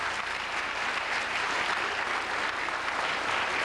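Theatre audience applauding steadily as performers leave the stage.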